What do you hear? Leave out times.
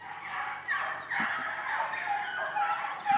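A pack of rabbit hounds baying on a rabbit's trail: many short, overlapping yelps and bawls that keep going without a break.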